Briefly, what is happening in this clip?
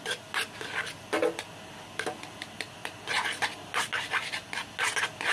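Metal spoon scraping and stirring a thick glutinous rice flour paste in a small aluminium pot, in quick irregular strokes.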